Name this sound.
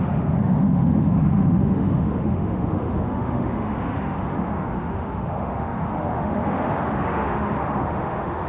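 jet aircraft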